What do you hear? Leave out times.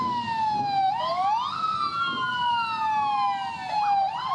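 Motorcycles rumbling past in a procession.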